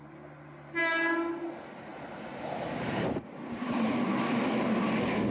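Meitetsu electric train sounds one short horn blast about half a second in, then passes through the station at speed without stopping. Its wheels on the rails make a loud rush that builds as the cars go by.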